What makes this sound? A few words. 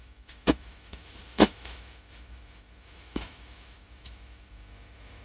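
clicks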